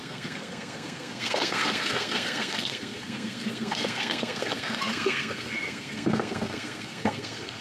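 Water splashing and trickling for about a second and a half, followed by scattered small clicks and a sharper knock near the end.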